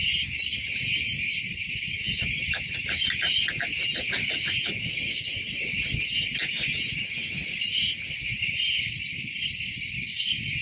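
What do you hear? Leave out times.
A steady insect chorus chirring, with scattered clicks and rustles of citrus branches and leaves being handled.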